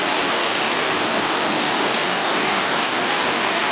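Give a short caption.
Waterfall in a narrow rock gorge: water pouring through carved stone channels makes a loud, steady rush that does not change.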